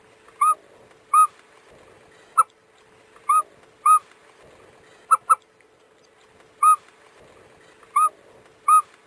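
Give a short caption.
Burchell's courser (Cursorius rufus) calling: about a dozen short, sharp notes at irregular intervals, some clipped like clicks, others slightly longer and arched in pitch.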